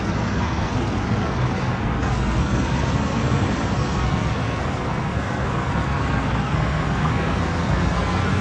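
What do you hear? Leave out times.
Steady city street traffic.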